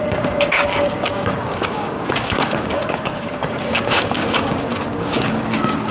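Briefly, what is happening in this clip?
Pickup basketball on a paved outdoor court: many irregular sharp knocks of the ball bouncing and players' running footsteps, with shouts and chatter from the players.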